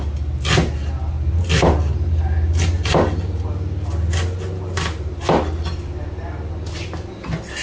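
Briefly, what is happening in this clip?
Kitchen work during food preparation: about ten sharp knocks at uneven spacing, like utensils and cookware being handled, over a steady low hum.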